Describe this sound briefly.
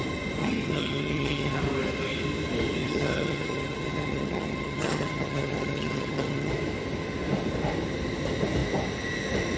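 LNER Azuma (Hitachi multiple unit) train moving along the platform and away.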